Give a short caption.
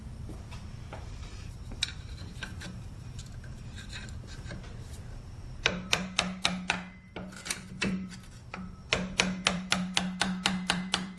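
Hammer blows on an orange-handled screwdriver set against a golf cart's driven clutch, trying to knock the stuck clutch loose.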